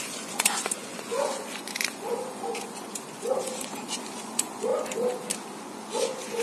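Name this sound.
pet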